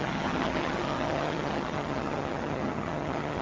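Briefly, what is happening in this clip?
Fast mountain river rushing over rocks around an inflatable raft: a steady, even rush of whitewater, with some wind buffeting the microphone.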